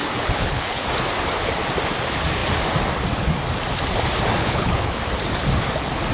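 Wind buffeting the microphone over small waves lapping and breaking on a sandy shore, a steady loud rush.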